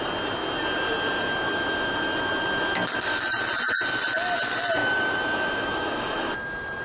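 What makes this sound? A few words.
MIG welder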